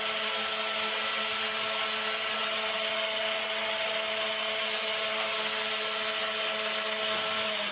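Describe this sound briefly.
Corded electric angle grinder running at a steady pitch with a strong hiss as it is passed over a man's head to cut his hair.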